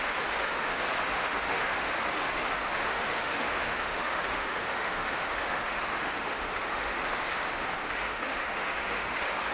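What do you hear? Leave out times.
Audience applauding steadily and continuously.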